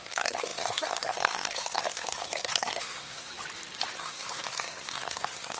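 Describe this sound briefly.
Water running in a thin stream into a plastic basin.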